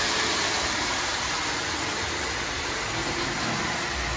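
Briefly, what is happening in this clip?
Marx tinplate toy train running on three-rail track: a steady, even mechanical clatter of wheels and running gear that slowly grows fainter.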